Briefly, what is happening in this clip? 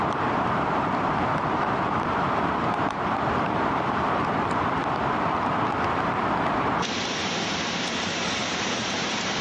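A waterfall in full flood, its whitewater making a loud, steady rush.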